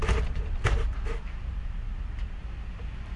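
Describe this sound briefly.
Gale-force wind heard from inside a bedroom, a steady low rumble that rises and falls with the gusts.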